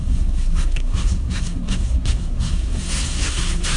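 A plastic shopping bag rustling and crinkling as it is handled and filled with sandwich rubbish, with one knock near the start. A steady low rumble runs underneath.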